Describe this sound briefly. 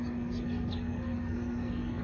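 Steady outdoor street ambience: a constant low rumble with a steady hum under it, and a few faint high bird chirps now and then.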